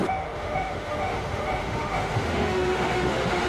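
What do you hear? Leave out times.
Commuter trains rumbling past a level crossing one after another, their wheels clattering over the rail joints.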